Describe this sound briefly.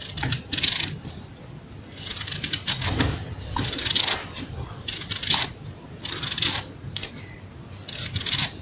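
Kitchen knife slicing a peeled raw potato into paper-thin chips by hand.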